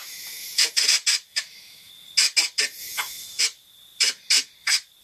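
Spirit box, a radio sweeping rapidly through stations, chopping out short irregular bursts of static and radio fragments about three times a second over a faint steady high whine.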